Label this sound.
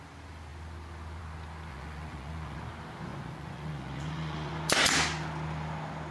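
staple gun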